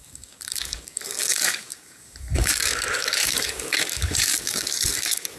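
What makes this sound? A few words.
footsteps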